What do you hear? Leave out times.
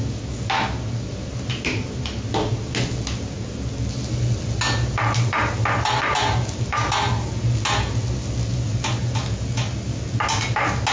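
Seafood frying on a hot teppanyaki griddle.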